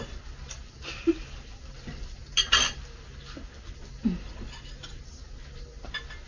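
Cutlery clinking and scraping on plates during a meal, in scattered short clicks, with a sharper clatter about two and a half seconds in, over a low steady hum.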